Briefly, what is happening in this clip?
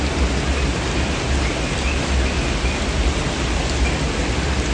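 Steady rain falling.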